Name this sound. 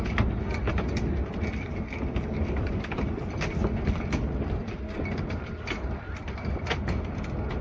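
footsteps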